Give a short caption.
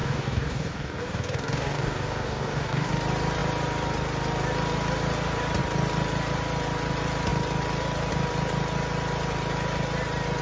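A small garden-tractor-type gasoline engine running steadily.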